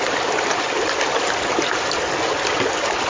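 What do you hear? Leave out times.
Shallow river water flowing and washing over the rim of a plastic gold pan held in the current: a steady rush with a few light clicks scattered through it.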